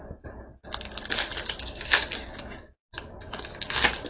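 Foil baseball card pack wrapper crinkling and crackling in the hands as it is pulled and torn open, in a rapid run of sharp crackles with a brief pause about three seconds in.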